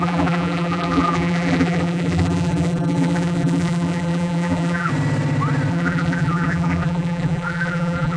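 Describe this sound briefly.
Class 55 Deltic diesel locomotive, its Napier Deltic opposed-piston two-stroke engines running with a steady deep hum.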